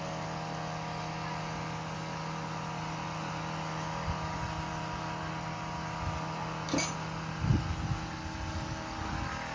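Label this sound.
motor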